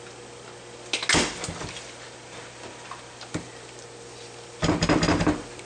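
Utensils handled in a ceramic slow-cooker crock: a sharp knock about a second in, a lighter tap later, then a short burst of rapid scraping and clattering near the end as the crock is scraped out. A steady low hum sits underneath.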